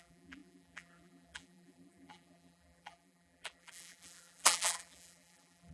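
A handful of light clicks and taps, then a louder short clatter of handling about four and a half seconds in, and a soft dull thud near the end as a canvas pouch is set down on a wooden tree stump.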